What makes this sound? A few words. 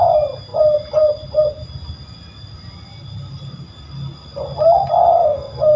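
dove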